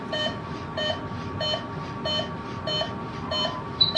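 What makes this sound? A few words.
patient monitor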